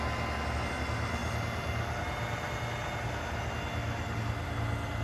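Diesel engine of a boom crane truck running steadily, powering the crane as it hoists a roof truss. It makes a low hum with a thin steady whine above it.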